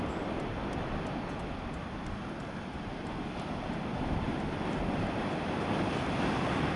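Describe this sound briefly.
Ocean surf breaking and washing over the sand, with wind buffeting the microphone as a steady low rumble.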